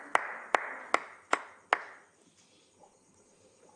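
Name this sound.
clapping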